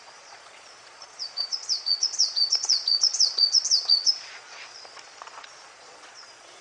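Small songbird singing a quick run of repeated high two-note phrases, each a sweeping note followed by a short steady one, starting about a second in and lasting about three seconds.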